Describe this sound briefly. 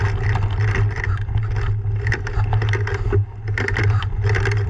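Mountain bike ride heard through a helmet camera: wind rushing over the microphone and knobbly tyres rumbling over a dirt trail, with frequent knocks and rattles from the rough ground.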